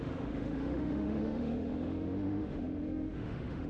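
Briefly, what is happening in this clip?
Husqvarna FC 450's single-cylinder four-stroke engine being ridden hard on a motocross track, its pitch rising and falling again and again as the rider works the throttle and gears.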